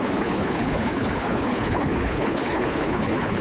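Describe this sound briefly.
Steady rush of flowing river water, with faint scattered ticks over it.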